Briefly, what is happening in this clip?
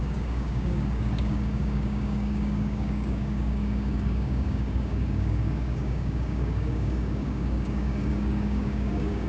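Steady low hum inside an MTR M-Train car.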